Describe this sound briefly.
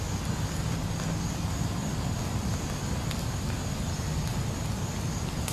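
Wood fire crackling: a steady hiss with a few scattered sharp pops.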